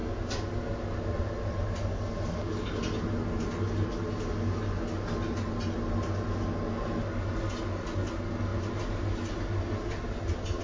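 A steady low hum, even in level, with faint irregular ticks over it.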